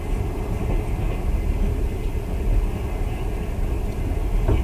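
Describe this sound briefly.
Passenger train running steadily, a continuous low rumble of wheels on rails heard from inside the carriage, with a few faint clicks.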